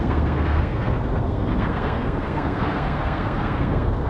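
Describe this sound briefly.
Honda CB190R motorcycle on the move, its single-cylinder engine running steadily under heavy wind rush on the microphone.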